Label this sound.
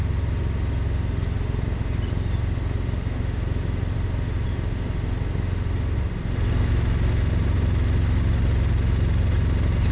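boat engine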